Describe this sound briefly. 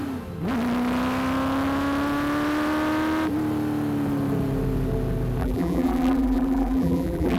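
Ford GT40 Mk1's V8 engine pulling hard under acceleration.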